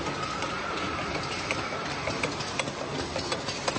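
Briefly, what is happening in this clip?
Bouillon cube wrapping and boxing machine running: a steady mechanical clatter of rapid clicks.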